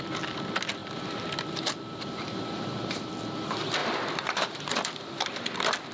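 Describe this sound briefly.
Steady hum of factory molding machinery.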